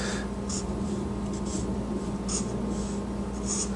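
Felt-tip marker drawing on paper: several short, faint strokes as a line and a box are drawn, over a steady low hum.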